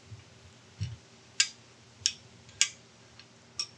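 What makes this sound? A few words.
steel parts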